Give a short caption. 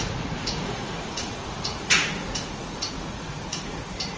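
A clock ticking steadily and quietly.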